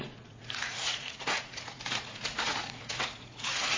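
Hand-turned spice mill grinding salt and pepper into the soup: a run of irregular gritty crunches, densest near the end.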